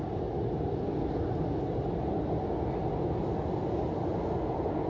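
Steady running noise of an MTR IKK-Train (SP1900-type electric multiple unit) heard from inside the car: an even rumble of wheels on rail and running gear, with no distinct knocks or squeals.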